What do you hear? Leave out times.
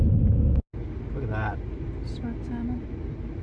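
Road and engine noise inside the cabin of a moving Ford Escape SUV, a steady low drone with hum.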